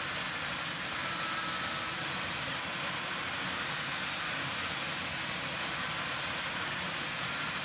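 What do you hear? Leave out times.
Hand-held high-speed die grinder running steadily, a high whine over a dense hiss whose pitch wavers slightly as it bites. It is grinding metal off a rotary-engine rotor to take weight out and balance it.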